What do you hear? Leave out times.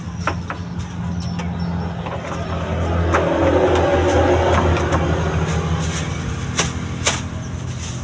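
A motor vehicle's engine passing by.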